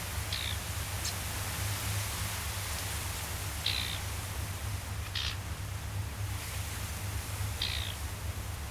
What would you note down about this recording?
Wind in the reeds, in front of the Seine river. The discreet bird is a Eurasian reed warbler.